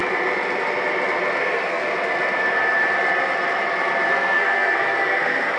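O-gauge model freight cars (tank cars and coal hoppers) rolling past on three-rail FasTrack: a steady rolling noise of metal wheels on the rails, with a thin, steady high ring.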